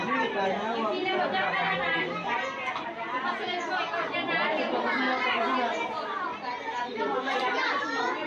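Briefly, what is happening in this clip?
Busy room chatter: many overlapping voices of young children and adults talking and calling out at once, with no single voice standing out.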